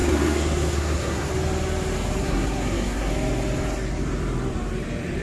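A vehicle engine running steadily: a low rumble with a droning tone, which eases off about a second in.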